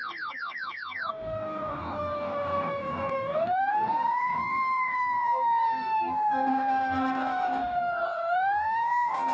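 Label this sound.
fire engine siren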